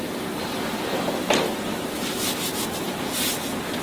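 Chiropractic thrust on the upper back during the patient's exhale: one short sound about one and a half seconds in, then a quick cluster of light cracks from the thoracic spine joints, over a steady room hiss.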